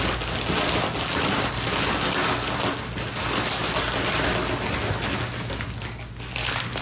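Clear plastic packaging crinkling in irregular rustles as hands work open the bag holding the strands of diamond-painting drill bags.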